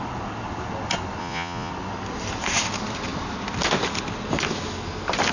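A single sharp click about half a second in, then irregular footsteps scuffing and crunching across a gritty, debris-strewn floor.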